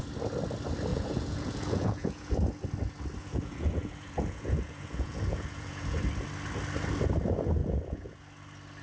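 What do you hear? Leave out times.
VST Mitsubishi Shakti 22 hp tractor's diesel engine running steadily while pulling a seed drill.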